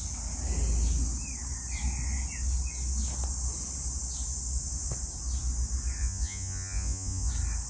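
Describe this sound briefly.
Steady high-pitched chorus of crickets.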